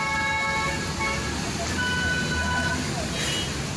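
Urban road traffic on a wet street with vehicle horns: one horn sounds for about a second and a half, then a different-pitched horn about one and a half seconds in, for about a second, over a steady wash of traffic noise.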